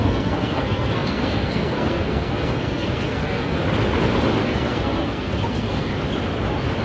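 Freight train of tank wagons rolling past close by: a steady, loud rumble and clatter of steel wheels on the rails.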